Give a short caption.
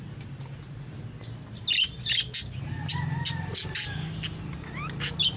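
Small caged parrots chirping.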